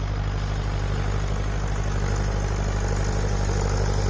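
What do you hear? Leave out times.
International Harvester (Case IH) 845 XL tractor's diesel engine running steadily under load while pulling a subsoiler tine through the ground.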